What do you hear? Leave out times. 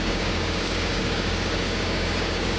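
Stick welding on a steel pipe joint: steady arc noise over a steady low hum.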